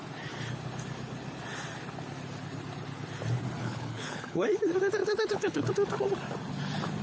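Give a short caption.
Toyota 4x4 pickup's engine running with a steady low drone as the truck drives off.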